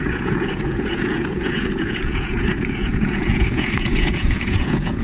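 Hard plastic wheels of a toddler's ride-on toy car rolling over brick paving: a steady rumbling rattle with many small clicks.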